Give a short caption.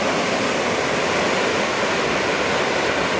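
Large waterfall pouring whitewater into a plunge pool: a loud, steady rush of falling water.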